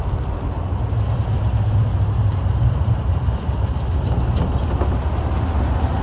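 1954 Chevrolet pickup truck's engine running at low speed with a steady low rumble as the truck approaches, growing a little louder.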